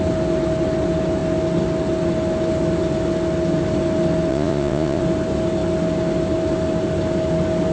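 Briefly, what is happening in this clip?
Steady drone of a towboat's engines and machinery, a constant hum holding one pitch over an even rumble that does not change.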